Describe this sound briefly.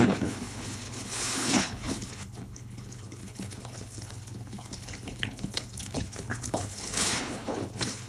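Wet, soapy sponges squelching as gloved hands squeeze and wring them over a bowl of suds, with water and foam running out.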